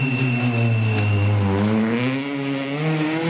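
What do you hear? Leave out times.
Renault Clio Williams rally car's 2.0-litre four-cylinder engine revving hard.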